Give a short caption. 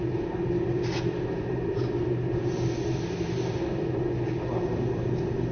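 Three-roller aluminium profile bending machine running steadily, its motor driving the rollers as an aluminium profile is rolled into a curve.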